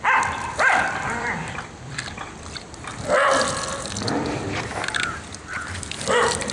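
A dog barking: about five short barks, a pair, then a single bark, then another pair.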